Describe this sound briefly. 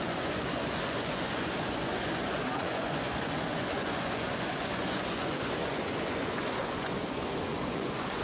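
Gürleyik waterfall pouring into its rocky plunge pool: a steady, unbroken rush of falling water.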